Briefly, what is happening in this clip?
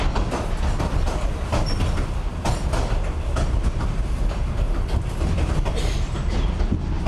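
Cumbres & Toltec narrow-gauge passenger car running through a rail tunnel: a steady loud rumble of wheels on the track with frequent sharp clacks from the rail joints.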